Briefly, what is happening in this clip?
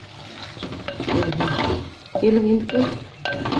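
A wooden spatula stirs and scrapes a wet mix of chopped tomato, onion and potato in a clay cooking pot, in repeated strokes, with the food sizzling as it cooks.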